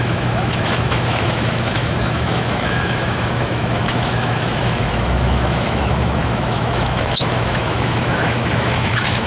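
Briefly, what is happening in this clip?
Hand pruning shears snipping laurel stems now and then, with faint rustling of leaves; a few sparse sharp clicks.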